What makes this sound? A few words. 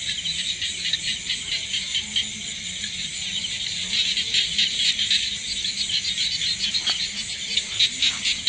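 insects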